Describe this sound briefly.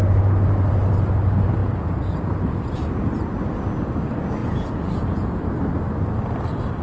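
Steady low outdoor rumble.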